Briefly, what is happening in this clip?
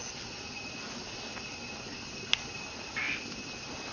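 Night insects calling at nightfall.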